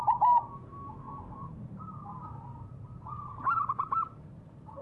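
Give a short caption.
Zebra dove (perkutut) of the mega mendung variety cooing.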